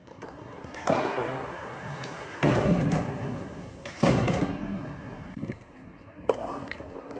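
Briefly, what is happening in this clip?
Skateboard wheels rolling on a plywood ramp and a hard floor, broken by repeated loud bangs and slaps of the board landing and hitting the ground, each echoing briefly.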